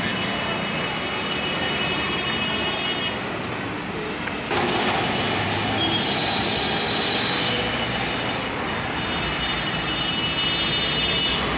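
Busy city road traffic: a steady mix of car, bus and auto-rickshaw engines and tyre noise. The sound steps up suddenly in level about four and a half seconds in, with a bus close by.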